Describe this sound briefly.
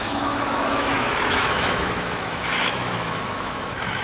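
Boom boat's engine running and revving up and down in surges as it works the logs, mixed with the noise of road traffic passing.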